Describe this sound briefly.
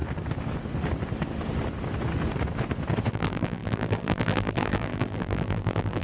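Bell UH-1 "Huey" helicopter in flight, heard from inside the open-sided cabin: the turbine engine and two-blade main rotor running steadily, with wind buffeting the microphone.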